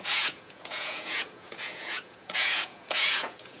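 Plastic squeegee scraping across a silkscreen mesh, pushing thick copper enamel paste through onto glass, in about five short strokes.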